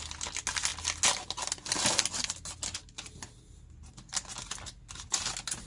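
Foil wrapper of a Fortnite Series 2 trading-card pack crinkling and tearing as it is ripped open by hand. The crackling is dense for about four seconds, then thins to scattered crinkles.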